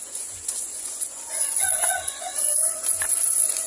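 A rooster crowing faintly: one long call that starts about one and a half seconds in and is held for over two seconds.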